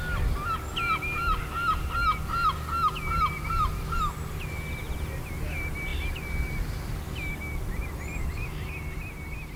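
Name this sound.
geese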